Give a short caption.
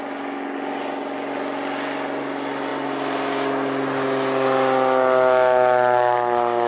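Single-engine crop-duster airplane making a low pass.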